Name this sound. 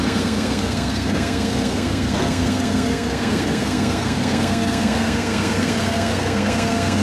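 truck engine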